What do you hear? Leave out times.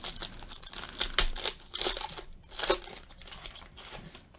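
Foil wrapper of a 2020 Panini Diamond Kings baseball card pack being torn open and crinkled by gloved hands.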